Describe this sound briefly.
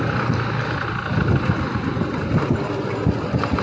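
Bajaj Pulsar NS200 single-cylinder motorcycle engine running as the bike rides slowly over a rough dirt track, with frequent short knocks and rattles.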